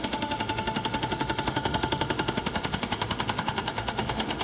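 Excavator-mounted hydraulic breaker hammering through road pavement: rapid, evenly spaced blows in a steady, loud rattle.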